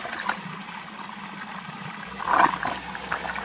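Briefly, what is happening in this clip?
Water swirling and gurgling down a whirlpool vortex over a steady low hum, with a few sudden louder gurgles.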